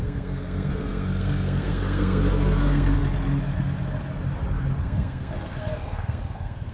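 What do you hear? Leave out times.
Road traffic driving past.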